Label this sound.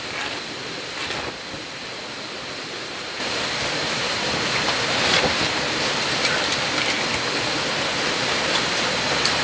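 bamboo poles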